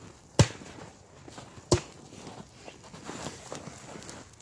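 Axe chopping wood: two sharp, hard strikes about a second and a half apart, followed by softer small crackles.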